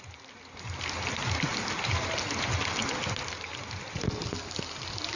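Steady patter of rain, with one sharp knock a little after the middle.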